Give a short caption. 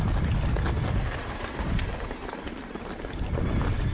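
Mondraker Crafty electric mountain bike riding over a rocky trail: tyres crunching over stones while the bike rattles with many sharp knocks and clicks, over a steady rumble of wind on the microphone.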